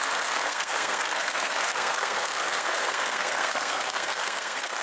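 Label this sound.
rain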